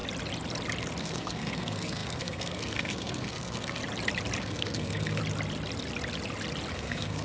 1, place des rencontres 26500 bourg-les-valence
10 March 2011, 16:04